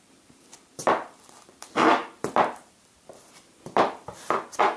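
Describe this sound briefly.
Metal-tipped stiletto high heels walking on a tiled floor.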